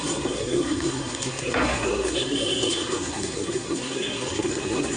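A flock of racing pigeons cooing continuously in their loft, with a single sharp knock a little under two seconds in.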